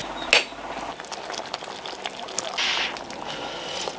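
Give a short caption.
Water pouring and sloshing, with a few sharp clicks or knocks.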